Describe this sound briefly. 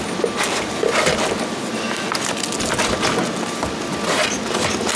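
Swivel double front seat of a VW T6 van being turned round by hand: scattered clicks and knocks from the seat base and mechanism, with rustling of upholstery and clothing.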